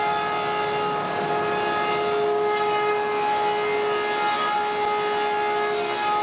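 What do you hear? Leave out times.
Sawmill machinery running with a steady high whine that drops out and comes back now and then, over a constant mechanical din.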